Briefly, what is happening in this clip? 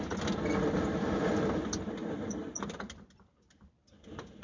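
Strong wind gusts buffeting a small fiberglass travel trailer, heard from inside. Two long surges of rushing wind noise come in quick succession.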